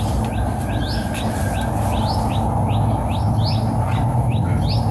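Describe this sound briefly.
Birds chirping outdoors.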